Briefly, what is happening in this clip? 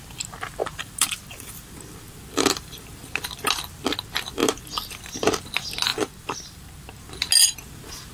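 Close-up crunching and chewing of dry chunks of baked clay in the mouth: irregular crisp crunches.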